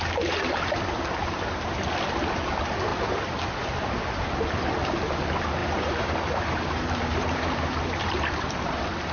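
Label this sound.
water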